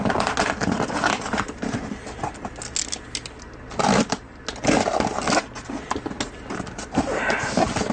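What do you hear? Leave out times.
Cardboard shipping box being handled and opened: irregular scrapes, crackles and knocks of cardboard flaps and sides.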